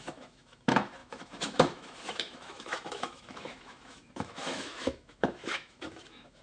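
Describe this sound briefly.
Cardboard box being opened by hand: flaps pulled back with scraping and rustling, and the packaging inside handled.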